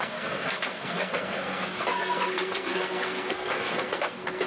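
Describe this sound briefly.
Railroad tank cars and a covered hopper rolling slowly by, wheels clicking and clacking over the rail joints with intermittent thin wheel squeal.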